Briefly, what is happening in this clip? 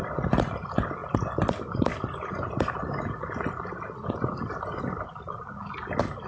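Irrigation water flowing and gurgling along a flooded field furrow.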